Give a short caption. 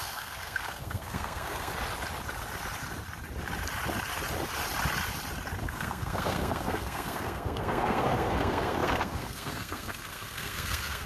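Wind rushing over the microphone of a camera carried by a skier heading downhill, mixed with the hiss and scrape of skis carving across firm snow.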